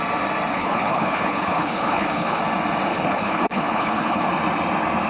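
Water pump of a radio-controlled model fire truck running steadily as its two roof monitors spray high jets of water, a continuous even mechanical hum and rush with a faint steady whine.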